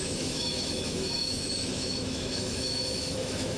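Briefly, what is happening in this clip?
Pakistan Railways diesel locomotive running along the line, heard from its front hood: a steady engine and rolling-wheel rumble with a high, steady squeal of the wheels.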